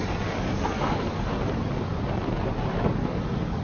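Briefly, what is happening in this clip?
Wind buffeting the microphone over the steady running hum of a Honda Click 125i scooter's single-cylinder engine while riding on the road.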